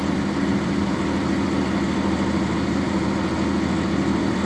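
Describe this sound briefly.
NovaBus RTS transit bus heard from on board: its Cummins ISC diesel engine running at a steady pitch under a constant drone of cabin and road noise.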